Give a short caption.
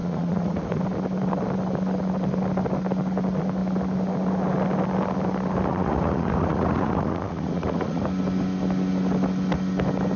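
Motorboat engine running steadily at speed, a constant low drone over the rush of wind and water past the hull.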